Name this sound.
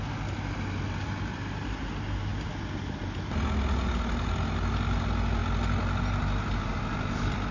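diesel engine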